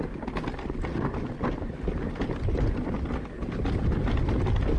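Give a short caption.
Mountain bike rolling over a rough dirt and stone trail.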